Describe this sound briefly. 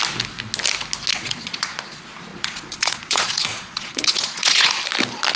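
Foil Pokémon booster pack wrapper being crinkled and torn open by hand, in irregular crackling bursts.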